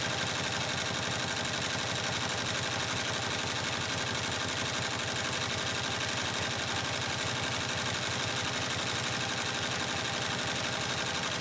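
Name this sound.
embroidery machine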